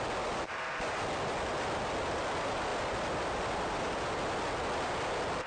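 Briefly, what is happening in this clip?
FM receiver static from the Icom ID-5100 with its squelch open on the PO-101 satellite downlink while no station is heard: a loud, steady rushing hiss.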